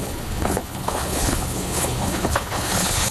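Handling noise from a hardcover book being picked up and turned over: soft rustling with a few light knocks and taps, over a steady low room hum.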